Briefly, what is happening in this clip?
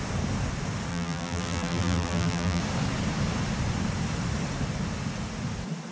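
Wind rumbling on the microphone.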